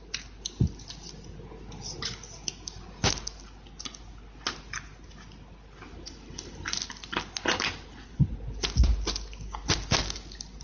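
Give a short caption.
Toy sonic screwdrivers being handled, giving scattered clicks and knocks of their parts.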